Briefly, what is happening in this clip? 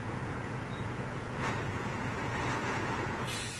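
Dump truck's diesel engine running steadily.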